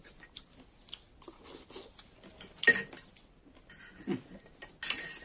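Metal fork and spoon clinking and scraping against small glass bowls while eating mulberries, with scattered light ticks and two louder sharp clinks, one about halfway through and one near the end.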